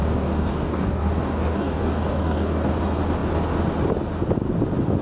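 Jeep Wrangler driving with its doors off: steady engine drone under road and tyre noise, with wind buffeting the microphone. The low drone fades about four seconds in.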